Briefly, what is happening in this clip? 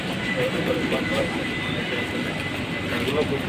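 Steady machinery noise of a bottling plant yard with a faint steady high whine, and faint voices now and then.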